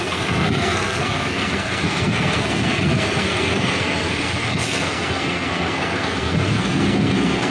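Diesel engines of a working excavator and a tractor running together, a steady low rumble that swells and eases, louder near the end.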